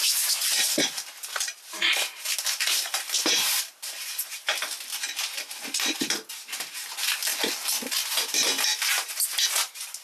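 Foam and plastic packing wrap rustling and crinkling in quick, irregular bursts as metal chair legs are unwrapped, with a few light knocks.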